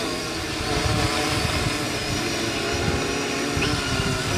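Quadcopter's electric motors and propellers humming steadily, with several tones that waver slightly in pitch as the drone turns. A low rumble sits underneath.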